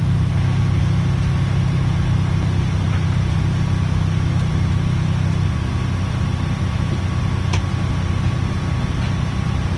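Cabin noise of a Boeing 747-400 taxiing: a steady low hum from its Rolls-Royce engines at idle, with a faint steady whine above it. A light click about seven and a half seconds in.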